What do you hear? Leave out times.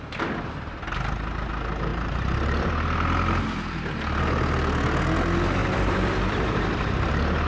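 Tractor engine sound running and revving up and down.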